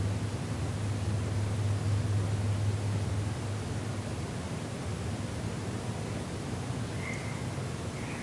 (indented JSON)
{
  "title": "Wind & Tide Playground - Frogs",
  "date": "2020-04-11 23:39:00",
  "description": "I discovered a couple nights ago that a frog chorus starts up around midnight each night, somewhere in the swampy overgrowth across the street — and mysteriously pauses now and then. It’s impossible to tell exactly where it originates, so the cover photo was taken in the general vicinity, in the daylight.\nI would've maybe never discovered this were it not for COVID-19, which closed down my health club, which means I've been occasionally staying up late instead of swimming first thing in the morning. Who knows how long this has been going on?\nMajor Elements:\n* Intermittent frog chorus\n* Distant cars and motorcycles\n* Airplanes\n* Distant train\n* One close car driving past, stopping, and turning around\n* Rare midnight birds",
  "latitude": "47.88",
  "longitude": "-122.32",
  "altitude": "120",
  "timezone": "America/Los_Angeles"
}